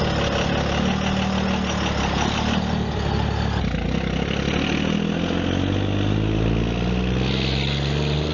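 Dodge Ram 3500 dually's Cummins turbo-diesel engine running steadily for about four seconds, then accelerating hard as the truck pulls away, its pitch climbing in several successive sweeps. It is at heavy throttle, blowing black smoke.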